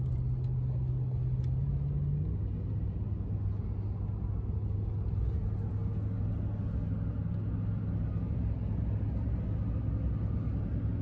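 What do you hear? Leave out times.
Road and engine noise from inside a car's cabin driving on a highway: an even rumble with a low hum that steps up and down in pitch a few times.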